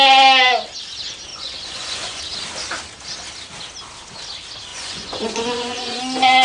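Goats bleating: two calls, a short one about a second long at the start and a longer, wavering one about five seconds in.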